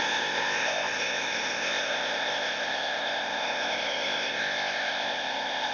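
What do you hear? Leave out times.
A motor running steadily with an even pitched hum.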